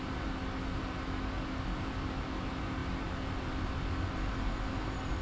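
Steady background hiss with a faint, even hum underneath: the room and recording noise, with no distinct event.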